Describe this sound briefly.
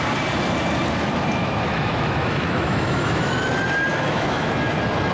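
Airbus A320's twin turbofan engines spooling up to takeoff thrust.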